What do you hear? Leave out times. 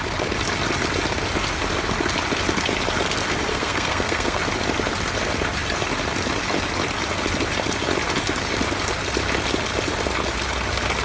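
Steady rain falling on the leaves of an eggplant plant: an even hiss of rain dotted with many small drop ticks, unchanging throughout.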